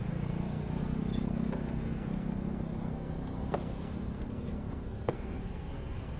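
A small motor-scooter engine running steadily, with a few faint clicks.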